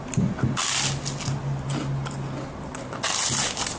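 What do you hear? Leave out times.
A drinking glass scraping and knocking softly as it spreads soft cheese filling over rolled-out dough on a wooden board: a few light knocks and two brief rushing scrapes.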